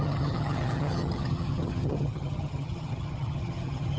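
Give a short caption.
Heavy diesel engine of earthmoving equipment running.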